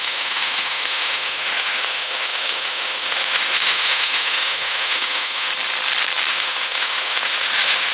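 Steady high hiss of road and wind noise heard from a moving vehicle, with a few faint ticks, swelling slightly about halfway through.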